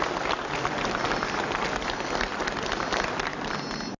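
A large crowd applauding, many hands clapping steadily.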